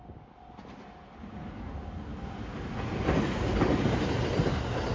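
521-series electric train approaching and passing close by, its wheel and rail noise building from about one and a half seconds in to a peak near the end, with clicking over the rails. A level-crossing bell rings in steady repeated pulses and is drowned out as the train comes by.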